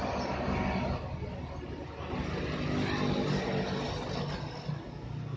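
A motor vehicle engine running close by, a steady low hum whose pitch shifts a little from about midway.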